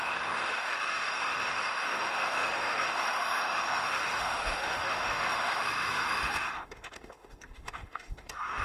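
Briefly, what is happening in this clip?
Metal lathe running while a twist drill held in the tailstock drill chuck bores into the workpiece.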